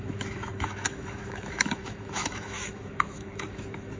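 A few light clicks and taps from handling a wristwatch and its box, over a steady low hum.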